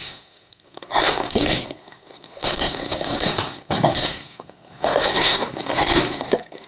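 Clear plastic shrink wrap being torn off a sealed box of baseball cards and crumpled, in several short crackling bursts with brief pauses between.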